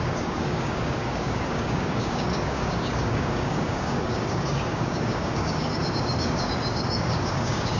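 Birdbath fountain bubbling steadily, with high, rapid twittering bird calls near the start and again about six seconds in.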